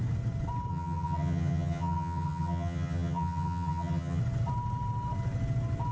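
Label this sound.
level crossing alarm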